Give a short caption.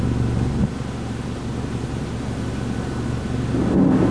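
Rolling thunder from a severe thunderstorm.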